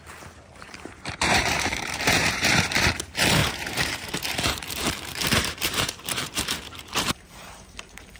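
Plastic bag of carrots crinkling and rustling loudly as it is shaken and the carrots are tipped out, starting about a second in and stopping suddenly about two-thirds of the way through.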